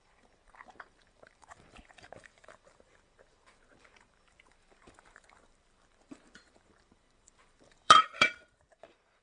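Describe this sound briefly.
Doberman chewing soft food off a plate, faint clicks.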